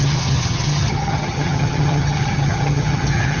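Broad beans cooking in oil in an aluminium pan with a faint sizzle, over a steady low hum.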